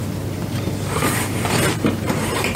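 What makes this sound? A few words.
knife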